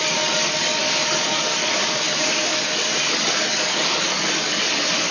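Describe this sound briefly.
Pet food production line machinery running: a steady, even noise with a thin constant whine through it.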